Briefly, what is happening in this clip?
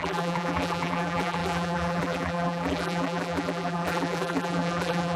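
Fireworks display going off.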